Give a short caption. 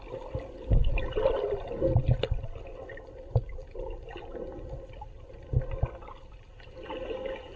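Muffled underwater sound heard through a camera's waterproof housing: water sloshing and gurgling, with scattered low thumps.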